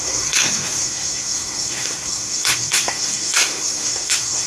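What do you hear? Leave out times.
Sharp plastic clicks, about nine at irregular intervals, from a small flexible tripod's phone clamp and ball head as a phone is clamped in and the head is set, over a faint steady high hiss.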